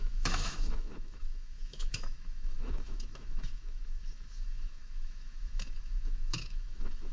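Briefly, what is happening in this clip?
Rustling and handling noise from a phone camera being moved about, with scattered clicks and knocks over a steady low rumble.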